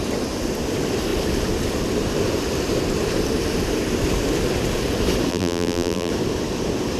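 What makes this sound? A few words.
surf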